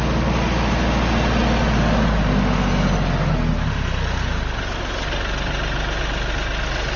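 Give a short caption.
Compact diesel tractor running steadily as it back-drags loose soil with its lowered front loader bucket.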